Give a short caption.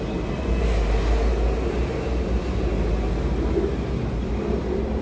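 Hong Kong double-decker tram running along its rails, a steady low rumble of motor and wheels heard from on board.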